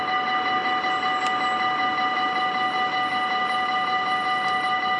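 Dutch level-crossing warning bell ringing rapidly and continuously while the barriers are down, the signal that the crossing is closed for an approaching train.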